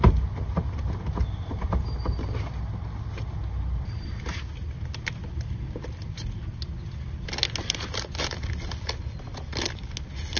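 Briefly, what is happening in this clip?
Hands working on a car battery: irregular clicks, knocks and plastic rattles from fitting the battery insulator and the positive terminal's plastic cover.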